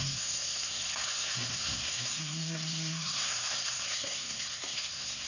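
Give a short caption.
Sausages sizzling as they brown in oil in a cast iron pan.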